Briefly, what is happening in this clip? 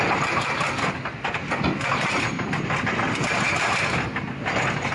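An engine running steadily, with frequent brief dips in level.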